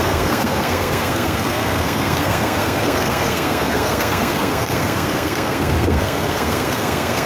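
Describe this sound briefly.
Shallow river rushing and splashing over rocks close to the microphone, a steady, even water noise.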